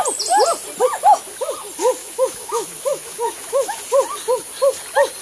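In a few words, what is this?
hooting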